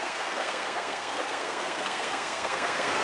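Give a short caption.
Small waves of an incoming tide washing onto a sandy beach.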